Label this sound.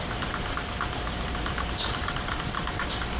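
plastic cup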